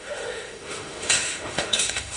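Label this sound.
cooking pot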